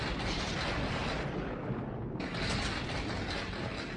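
A loud, continuous rumbling, crackling noise with a deep low rumble. It grows brighter and harsher about two and a half seconds in.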